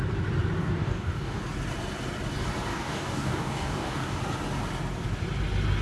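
Steady low rumble of road and engine noise inside the cabin of a Hyundai ix35 driving on a motorway.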